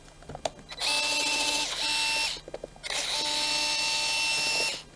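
Electric screwdriver motor running in three spells, a short one, a brief one and a longer one of about two seconds, each a steady even whine, as it backs out the carburetor's mounting screws.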